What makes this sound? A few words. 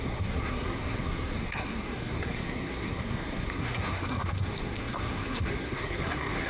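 bicycle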